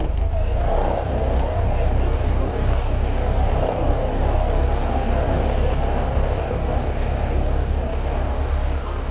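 The 1947 Cessna 120's four-cylinder air-cooled engine and propeller running steadily at idle just after start-up, a low, even drone.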